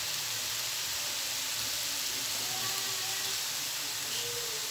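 Meat, cabbage and vegetables sizzling steadily in a hot pan as a stir-fry cooks.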